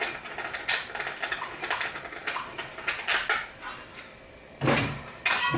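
Small metallic clicks, ticks and scrapes of a portable generator's air box and carburetor fittings being handled while the screw behind the carburetor is taken out, with a cluster of louder knocks and rattles about four and a half seconds in.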